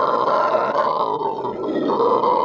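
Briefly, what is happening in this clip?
Venezuelan red howler monkeys howling together in their morning howl chorus.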